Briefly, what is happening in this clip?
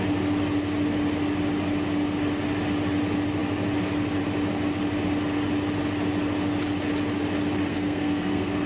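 Boeing 747-400 cabin noise on the ground.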